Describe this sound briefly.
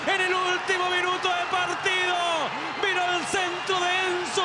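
A Spanish-language football commentator's goal cry.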